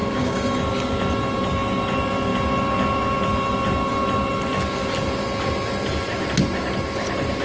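A steady mechanical hum of several fixed tones runs throughout. About six seconds in, a single sharp plastic click, the loudest sound, as the rear wiper blade of a Citroen C3 is unclipped from its wiper arm.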